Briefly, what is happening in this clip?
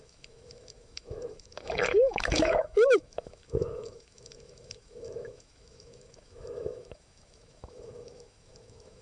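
Muffled underwater sound picked up by a camera in a waterproof housing during a freedive.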